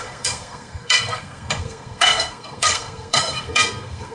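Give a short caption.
A metal utensil clinking against a metal cooking pot.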